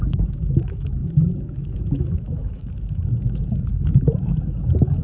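Underwater water noise heard through a submerged camera: a steady low rumble and sloshing of moving water, with scattered small clicks and crackles.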